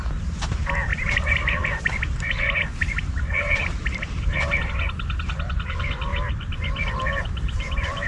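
Several birds calling and chirping, short repeated notes with a fast rattling trill in the middle, over a steady low rumble.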